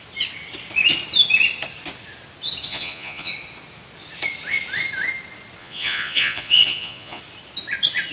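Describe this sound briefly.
Birds chirping faintly in the background, with short scattered calls throughout.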